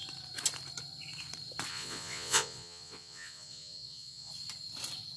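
Insects keeping up a steady high-pitched trill, with a few sharp taps and clicks scattered through it, the loudest a little before halfway.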